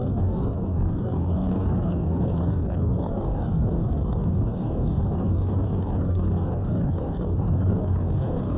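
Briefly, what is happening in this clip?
Quadcopter drone's electric motors and propellers running loud and close to the onboard microphone, a steady hum with small shifts in pitch as the drone manoeuvres.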